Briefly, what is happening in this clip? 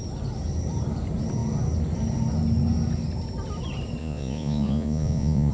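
Outdoor ambience.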